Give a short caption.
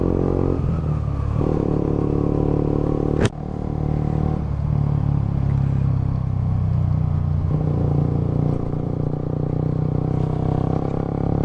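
Suzuki GSX-S125's single-cylinder four-stroke engine running under way.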